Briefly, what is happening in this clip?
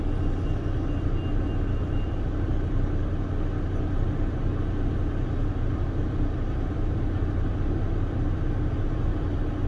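Car driving along a road: a steady low rumble of engine and tyre noise.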